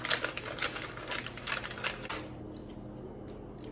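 Rapid dry crackling and clicking of chopped nuts being handled and crumbled between fingers. It thins out to a few scattered clicks after about two seconds.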